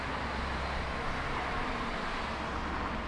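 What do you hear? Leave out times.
Road traffic as a steady hiss.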